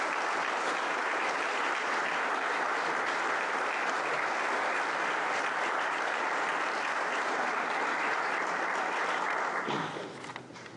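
Audience applauding steadily for about ten seconds, then dying away near the end.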